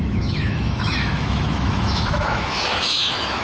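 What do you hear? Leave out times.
Small birds calling repeatedly.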